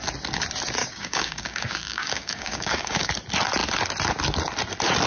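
Foil wrapper of a Panini Illusions football card pack crinkling as it is torn open and handled: a dense run of sharp crackles.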